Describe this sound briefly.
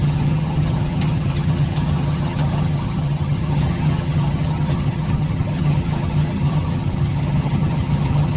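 A 5.3 LS V8 swapped into a BMW E36, running through homemade tri-Y-style headers, idles steadily, heard from inside the cabin.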